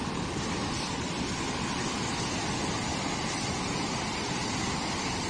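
Steady rush of breaking ocean surf, with wind on the microphone.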